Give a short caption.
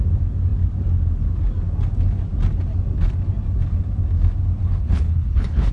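Steady low rumble of a car driving, engine and road noise heard from inside the cabin.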